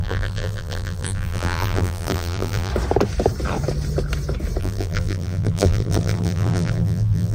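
Light handling noises: fingers working the plastic lid and straw of a smoothie cup, with scattered small clicks and scratches. A faint steady low hum comes in over the second half.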